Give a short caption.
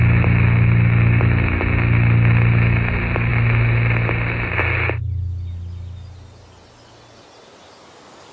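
Sound-design drone: a loud low chord of steady tones under a hiss of static.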